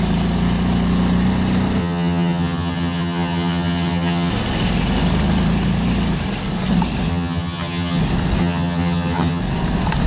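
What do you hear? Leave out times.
Amis Kennedy off-road buggy's engine running steadily at speed under load, its note dipping briefly several times.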